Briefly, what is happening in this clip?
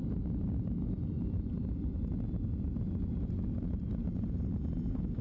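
Jet airliner cabin noise during the landing rollout.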